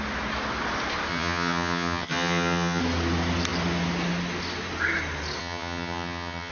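Street traffic noise with a car engine passing, loudest from about two and a half to four and a half seconds in, then fading.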